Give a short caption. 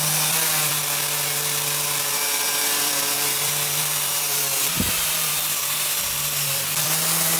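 Angle grinder with a sanding disc running steadily against the wooden handle scales of an old cleaver, a continuous grinding hiss over the motor's hum.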